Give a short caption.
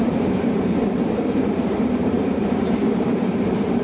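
Inside a Nagoya Municipal Subway Higashiyama Line car running through the tunnel.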